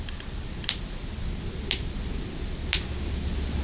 a small electrocution of a tree - KODAMA document
electric sparks between an electric fence and a tree in two different locations.
recorded during the KODAMA residency at La Pommerie September 2009.
Saint-Setiers, France, 20 October 2009, ~14:00